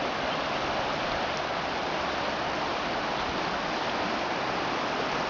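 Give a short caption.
Steady rush of the Dadès river in flood, its wide, muddy brown water swollen by heavy rain.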